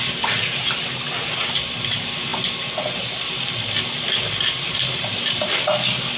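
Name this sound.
kitchen utensils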